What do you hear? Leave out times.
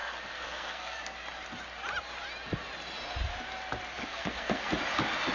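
Theatre audience noise, a steady murmur of laughter and voices.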